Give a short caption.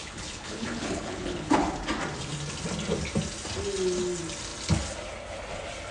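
Kitchen tap running into a sink while hands are washed under it, with a few short knocks and clatters against the sink.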